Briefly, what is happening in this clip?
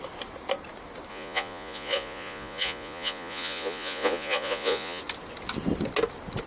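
Irregular sharp clicks and taps of plastic wiring connectors and the engine control unit's housing being handled as the unit's plugs are unlatched and refitted in the engine bay.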